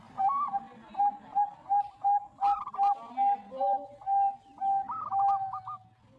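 Zebra dove (perkutut) cooing: a run of about a dozen short staccato coos, about three a second, ending on a longer drawn-out note. A few higher, wavering calls sound over it three times.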